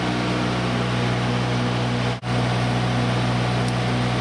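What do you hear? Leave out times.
Diesel engine of a 30 kW standby generator running steadily on its test run.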